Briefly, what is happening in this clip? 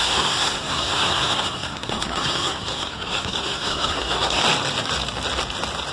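Potting substrate pouring out of a plastic bag into a plastic blender base.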